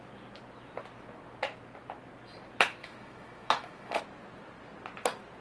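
Scattered sharp clicks and taps of handling, about nine at irregular spacing, the loudest about halfway through, over a faint steady low hum.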